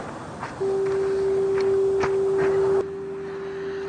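A single steady pure tone at one unchanging pitch starts about a second in. It drops to a lower level about three seconds in and carries on steadily, with a few faint clicks beneath it.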